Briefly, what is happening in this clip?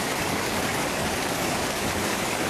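Hail falling steadily, a dense, even hiss of hailstones striking the ground and foliage.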